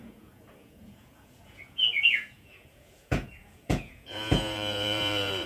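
A young calf moos once, one long call of about a second and a half near the end. Before it come a short high chirp about one and a half seconds in and two sharp knocks.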